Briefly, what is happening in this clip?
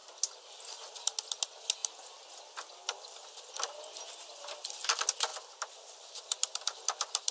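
Machete (cane knife) chopping leafy tree branches: a rapid, irregular string of sharp cracks in clusters, with the branches rustling in between.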